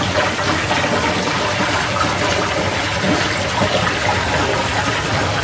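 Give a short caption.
Running water, a steady unbroken gushing rush.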